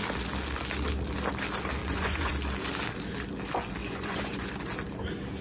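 Plastic cling wrap crinkling and crackling as it is peeled off a sandwich, in a dense run of fine crackles with one sharper crack about three and a half seconds in. The crackling eases off near the end.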